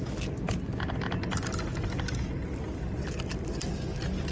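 Irregular light clicks and taps as hands work fish pieces through a thick gram-flour batter in a steel platter, fingers and fish knocking and scraping on the metal, with one sharper tick near the end.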